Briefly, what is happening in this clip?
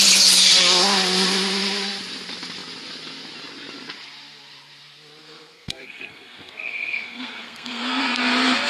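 Two rally cars at full speed on a tarmac stage, one after the other. Each engine revs hard and its pitch climbs and drops through the gears; the sound swells loudest as each car passes close.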